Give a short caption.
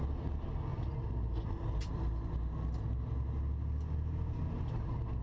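Semi truck's diesel engine running with road rumble, heard inside the cab while driving, with a few short clicks.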